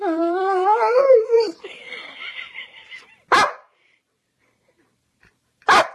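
A dog gives a long, wavering howl-like cry that rises slightly in pitch over about two seconds, then barks three times, the last two close together.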